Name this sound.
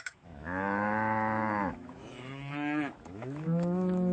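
cattle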